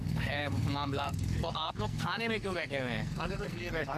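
A man speaking Hindi close to the microphone, over a steady low rumble of background noise.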